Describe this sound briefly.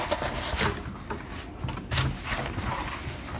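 Rustling and crinkling of a diamond painting canvas and its printed release paper as hands press it flat and lift its edge, with a few sharper crinkles among the softer rustle.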